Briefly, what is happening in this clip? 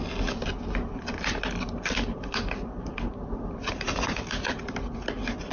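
Irregular small clicks, taps and rustles of a toothbrush travel case and its packaging being handled.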